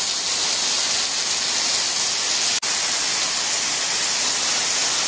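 Heavy tropical downpour: rain falling steadily as a dense, even hiss, with a momentary dropout nearly three seconds in.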